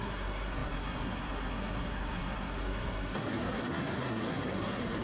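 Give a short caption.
Mercedes 500SL's M119 5.0-litre V8 idling under the open hood.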